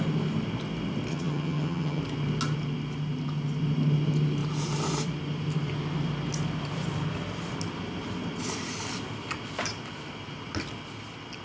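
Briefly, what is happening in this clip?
A person slurping and chewing spaghetti.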